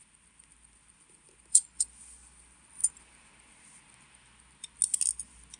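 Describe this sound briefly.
Small, sharp clicks and taps of tweezers and tiny parts against a wristwatch movement during hand assembly. They come irregularly.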